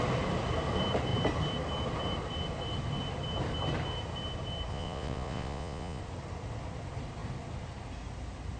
A freight train rolling through Fremantle. The track has sprinklers that spray the tracks. My best guess is this is to minimise screetching as the train goes around this bend, as the buildings opposite are residential.
Fremantle WA, Australia, 27 October 2017, 18:10